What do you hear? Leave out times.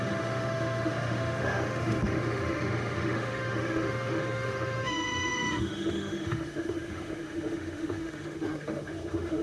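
Formlabs Form 1+ resin 3D printer running mid-print.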